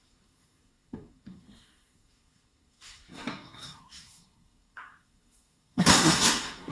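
Steel tubing and metal clamps being handled and set on a steel welding table: scattered clanks and knocks, then a louder stretch of rough clattering in the last second and a half.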